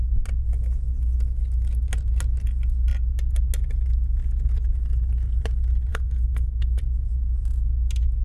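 Scattered small metallic clicks and light rattles as small screws and internal laptop parts are handled with a precision screwdriver, over a steady low hum.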